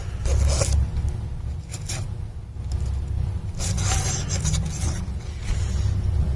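Rubbing and scraping handling noise as the sections of a fly rod are handled, in three spells, the longest about three and a half seconds in, over a low rumble from the phone being held in the hand.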